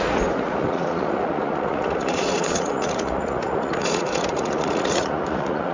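Steady rush of a fast river current, with a few short scraping sounds between about two and five seconds in.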